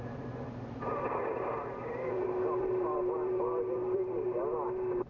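Uniden HR2510 radio's speaker hissing with static and a low hum, then about a second in another station's voice comes through, thin and garbled, with a steady whistle laid over it from about halfway. The incoming signal cuts off just before the end.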